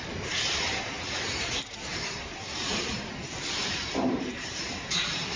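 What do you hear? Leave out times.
Masking tape being torn and pressed flat by hand onto a concrete column: a string of short ripping and rubbing sounds.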